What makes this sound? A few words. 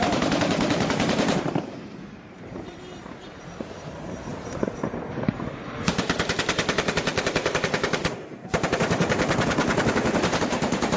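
machine gun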